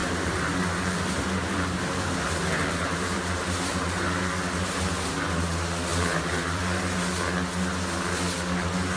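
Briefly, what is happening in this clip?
Four motorcycles circling inside a steel-mesh globe of death, their engines running together as one continuous, overlapping drone.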